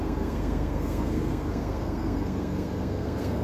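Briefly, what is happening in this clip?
Steady low background hum and noise with no distinct events.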